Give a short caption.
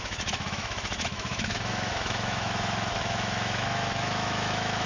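Craftsman 20 hp lawn tractor engine running with its air cleaner off.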